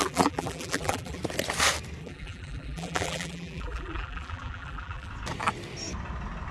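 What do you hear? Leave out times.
Cardboard box being handled and opened.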